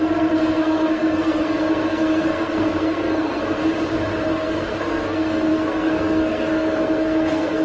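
A steady machine hum with a constant mid-pitched tone and a second tone an octave above it, over an even mechanical noise.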